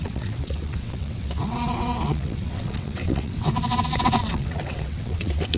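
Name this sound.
goat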